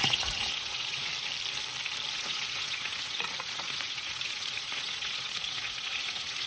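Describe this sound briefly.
Chicken thighs sizzling in hot olive oil in a stainless steel frying pan, a steady frying hiss, while the meat browns. A few low knocks come at scattered moments.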